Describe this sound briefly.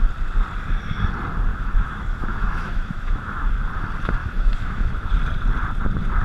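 Kayak paddling through fast, choppy river water: the paddle blades splash in an irregular rhythm and the water rushes and slaps against the hull, with wind rumbling on the microphone.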